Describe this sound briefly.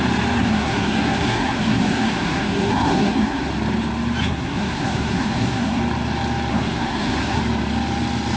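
Massey Ferguson 9500 Smart four-wheel-drive tractor's diesel engine running steadily under load, driving a Lemken PTO mulcher that shreds piled leaf trash.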